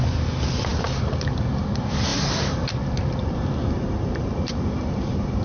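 Steady low outdoor rumble with a few sharp clicks scattered through it, the loudest about two and a half seconds in.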